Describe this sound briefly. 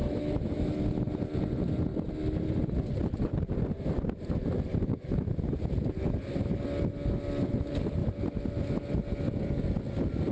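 Outboard motor running steadily, pushing a small aluminium skiff along at a constant speed, with a dense low rumble under its engine note.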